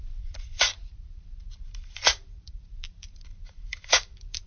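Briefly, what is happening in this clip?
Cartridges being unloaded from a gun magazine, metal clicking as each round comes out.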